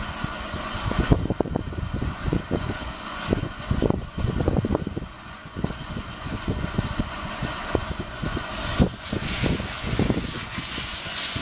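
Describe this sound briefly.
Team Associated RC10B6.1D electric buggy, driven by a brushless motor, running on a dirt track, with irregular low thumps throughout.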